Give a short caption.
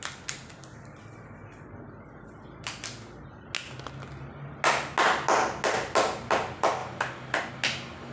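Small toy snap-pops cracking on a tiled floor.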